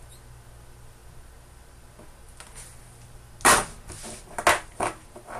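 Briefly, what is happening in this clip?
A low steady hum.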